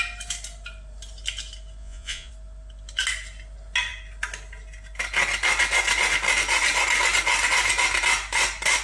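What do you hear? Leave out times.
Metal spoon stirring and scraping mashed potatoes in a Silit stainless steel pot, clinking against the pot's sides.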